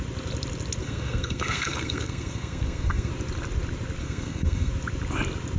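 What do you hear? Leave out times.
Shallow muddy water sloshing, with a few short splashes as a person wades and gropes through it by hand for fish, over a steady low rumble.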